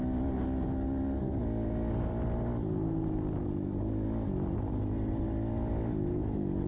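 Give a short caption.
Kawasaki 110 dirt bike's small single-cylinder four-stroke engine under way, its pitch climbing and dropping back several times as the rider accelerates and shifts gears.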